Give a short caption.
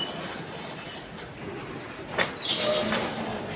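Enclosed auto-carrier freight wagons rolling past close by: a steady rumble and rattle of wheels on the rails.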